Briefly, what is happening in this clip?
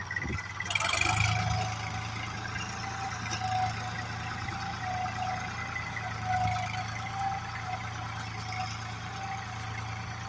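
New Holland 3600-2 tractor's three-cylinder diesel engine running steadily under load, towing a heavily loaded trailer over rough field ground.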